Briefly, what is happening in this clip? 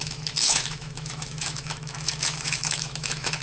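Cellophane wrapper of a thick trading card pack crinkling and tearing as it is opened by hand.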